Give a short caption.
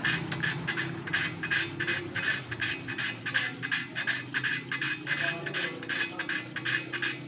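A poppet valve being hand-lapped against its seat in an air-cooled motorcycle cylinder head.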